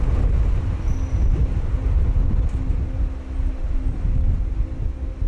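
Jet engines of a Boeing 777-300 airliner at the airport, a dense, steady low rumble with a faint steady hum above it.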